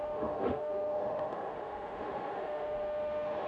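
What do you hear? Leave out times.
KTM 690 Enduro's single-cylinder engine idling steadily, with a constant whine over its running sound.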